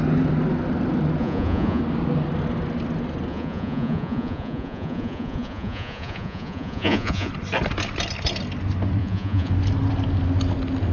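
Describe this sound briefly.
Bicycle being ridden, heard from a chest-mounted camera.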